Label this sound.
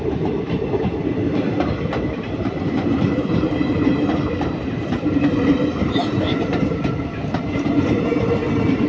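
train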